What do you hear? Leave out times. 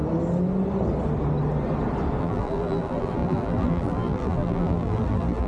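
Steady road traffic noise.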